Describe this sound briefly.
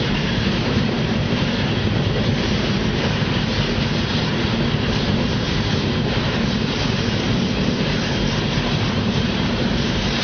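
Freight train rolling along, heard from aboard one of its cars: a steady, loud rumble of steel wheels on the rails.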